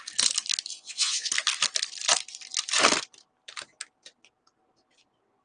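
Baseball card pack wrapper being torn open and crinkled, a dense rough tearing and crackling for about three and a half seconds, followed by a few light clicks as the cards are pulled out and handled.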